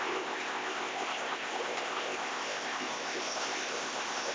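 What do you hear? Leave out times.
Shallow mountain creek running and splashing over rocks.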